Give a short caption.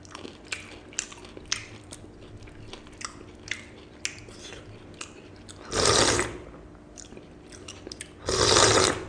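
Close-miked eating sounds of a man eating watered rice (panta bhat) with fried hilsa fish and mashed bhortas by hand: wet chewing, lip smacks and small clicks.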